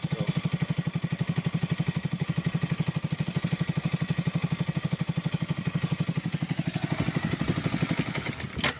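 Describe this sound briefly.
Yamaha R15 V3's single-cylinder four-stroke engine idling with an even rapid pulse through a Ronin Black Katana aftermarket exhaust. The silencer is split at its hanger joint, so exhaust gas leaks out there and spoils the note.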